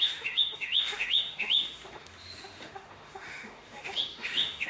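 A bird chirping rapidly: short, high, rising chirps at about three to four a second, in two runs with a pause of about two seconds between them.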